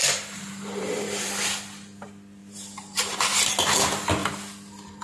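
Handling noise on a workbench: a sharp click about a third of half a second in, then cloth rustling and light knocks over a faint steady hum.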